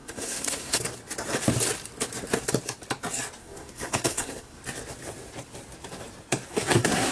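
A utility knife cutting along the packing tape on a cardboard box: irregular scratching, clicking and scraping of blade, tape and cardboard, louder near the end as a flap is pulled open.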